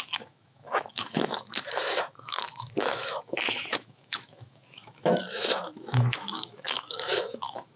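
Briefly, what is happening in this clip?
Close-miked chewing and mouth sounds of a person eating: irregular wet smacks, bites and crunches coming in quick clusters with short pauses.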